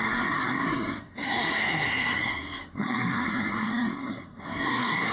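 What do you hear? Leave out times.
A man's slow, deep yoga breathing held to an even pace.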